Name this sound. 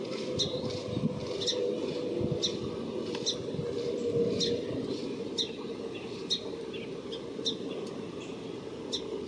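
bird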